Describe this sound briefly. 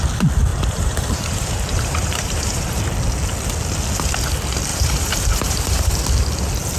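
Flounder fillets sizzling in butter in a frying pan over a campfire, a steady hiss with frequent sharp pops.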